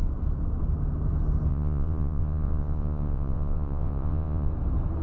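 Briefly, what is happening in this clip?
Steady road and engine noise inside a car cabin driving at highway speed: a continuous low drone of engine and tyres.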